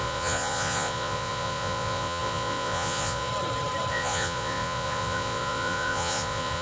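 Electric belt grinder running with a steady hum, with four short grinding passes of a steel knife blade against the abrasive belt. The motor's pitch dips slightly under each pass.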